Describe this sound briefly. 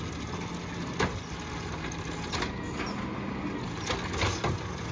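Natural-gas automated side-loader garbage truck working carts: its engine runs throughout while the lifting arm clanks and bangs repeatedly, and a wavering drone rises and falls as the truck moves ahead to the next cart.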